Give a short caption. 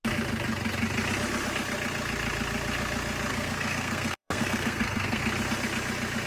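Diesel engine in a 1966 Ford Zephyr Mk3 pickup starting after its glow plugs have been heated.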